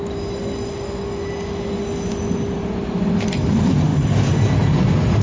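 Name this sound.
tram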